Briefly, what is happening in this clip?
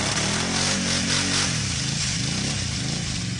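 ATV engine revving under load as the quad churns through deep mud and water.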